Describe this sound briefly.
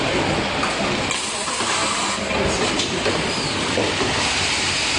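Automatic caster assembly machine running: a steady hissing machine noise with a few sharp clicks.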